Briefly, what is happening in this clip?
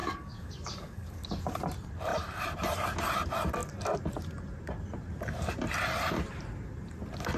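Chef's knife slicing raw chicken breast on a wooden cutting board, with irregular knocks of the blade hitting the board and short scrapes and rustles as the meat is cut and pushed aside.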